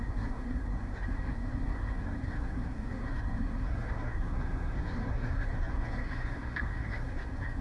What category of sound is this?
Soundscapes > Nature